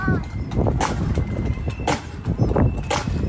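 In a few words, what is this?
drum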